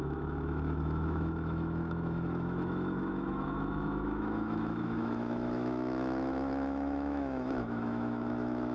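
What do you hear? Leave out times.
Onboard sound of a road vehicle's engine accelerating through the gears.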